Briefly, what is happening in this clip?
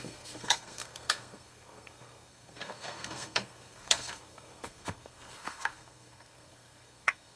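Handling noise from an Arris cable box and its cords being moved and set down.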